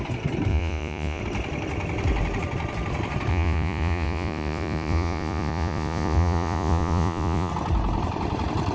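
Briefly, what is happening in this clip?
Boat engine running steadily, with a regular low throb.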